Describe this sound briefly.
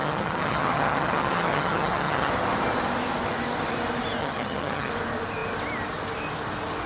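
Outdoor ambience: a steady background hiss with small birds chirping in short high bursts several times, and a few brief low thumps.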